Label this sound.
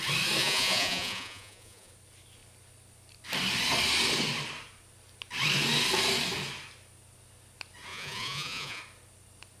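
electric motor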